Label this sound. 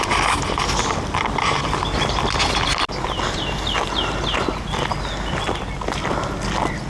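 footsteps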